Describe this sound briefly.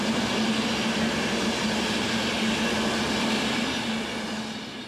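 Long locomotive-hauled passenger train passing.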